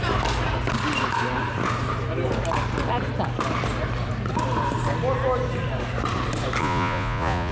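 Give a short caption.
Pickleball paddles striking a hard plastic ball.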